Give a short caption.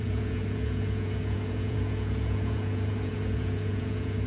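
Bosch Series 6 i-dos front-loading washing machine running mid-wash: a steady motor hum as the drum turns the wet laundry at an even speed.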